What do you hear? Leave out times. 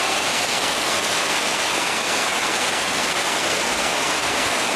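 Steady rush of a rocky stream spilling over small cascades among boulders.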